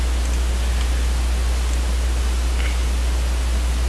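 Steady low hum and even hiss from the recording's microphone line, with a few faint clicks from a computer mouse.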